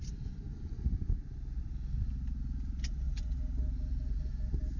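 Jeep Wrangler JL running, heard from inside the cabin as a steady low rumble. About three seconds in come two sharp clicks, then a rapid, evenly repeated beeping, typical of the reverse parking-sensor warning as the Jeep backs toward the trailer.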